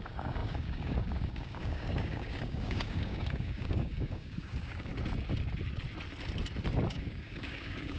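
Wind buffeting the microphone while a mountain bike rolls over a rough dirt trail, with frequent short clacks and rattles from the bike. The chain is slapping the chainstay, which has its protector off.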